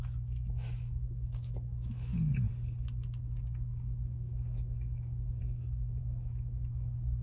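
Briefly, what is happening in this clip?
A person biting into and chewing a burger.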